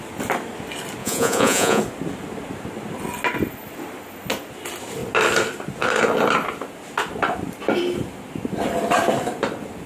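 Metal clinks, clanks and scraping in several short irregular bursts as a Toyota Innova propeller shaft and its universal-joint yokes are handled and pulled apart.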